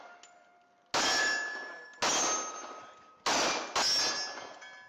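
.45 ACP pistol firing four shots, the last two in quick succession, each followed by the ringing of a struck steel target.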